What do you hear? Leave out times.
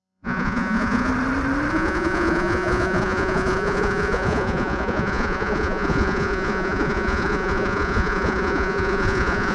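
Electric drift trike riding: its chain-driven electric motor whines, the pitch rising and falling slowly with speed, over loud wind and road noise.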